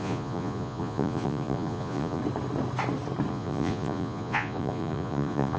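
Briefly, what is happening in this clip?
Stainless-steel pot of dried white beans in water heating on the hob, coming up to the boil.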